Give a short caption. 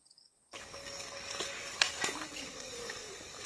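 Crickets chirping faintly, a row of short high chirps over a thin steady whine.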